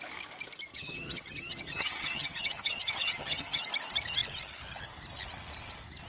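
Many small birds chirping in quick succession, a dense chatter of short rising chirps. A low rumble joins about halfway through.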